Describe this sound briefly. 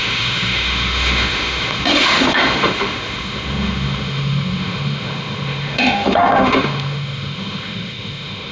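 Metal spatula scraping and knocking against a wok as stir-fried food is scooped out onto a plate.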